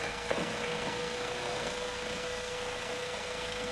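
Nissan Patrol Y61 4x4 engine running at low revs while the truck crawls slowly over rocks, with a steady whine over the engine noise.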